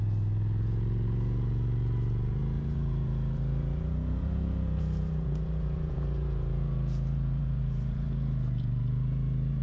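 Side-by-side UTV engine running at low revs while rock crawling. The engine pitch rises gently about halfway through as the throttle is eased on, then settles back.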